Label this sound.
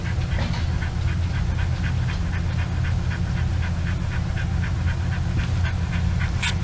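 dog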